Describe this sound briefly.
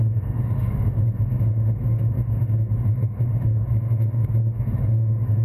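Loud, steady low rumble from a bicycle riding on a wet street, heard through a handlebar-mounted GoPro Hero 2 camera housing: road vibration and wind buffet the muffled microphone.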